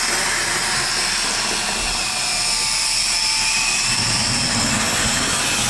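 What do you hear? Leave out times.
Z-scale model train with a track-cleaning wagon running on the track: a high, wavering whine from the small electric motor.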